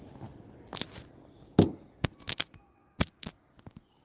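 Hard plastic L.O.L. Surprise ball and its clear shell pieces being handled: a run of sharp plastic clicks and taps, with one louder knock about two seconds in.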